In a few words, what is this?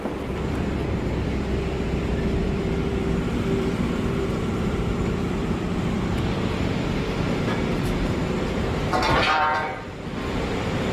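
engine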